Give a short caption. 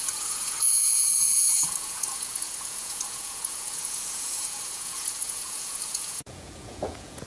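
Underwater recording of a scuba diver breathing through a regulator.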